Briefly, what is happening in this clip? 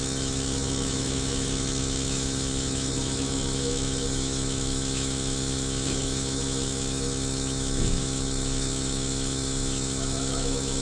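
Small blower fan of a homemade hot air gun, built around a soldering-iron heating element, running with a steady electrical hum while it blows hot air out of the nozzle.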